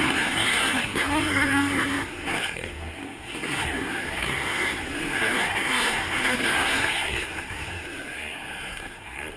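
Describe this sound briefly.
Dirt bike engine revving up and down again and again as the bike accelerates and backs off around a motocross track, heard from the rider's own camera with wind rushing over the microphone.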